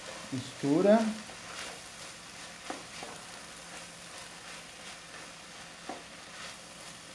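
Ground beef with onion, garlic and olives sizzling as it fries in a speckled enamel pot, now nearly dry after cooking in its own liquid. A wooden spoon stirs it briskly, scraping through the mince with a few light knocks against the pot.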